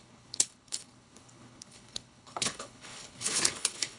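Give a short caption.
LEGO Technic plastic parts clicking and clattering as they are handled, pressed together and set down on a table: irregular small clicks.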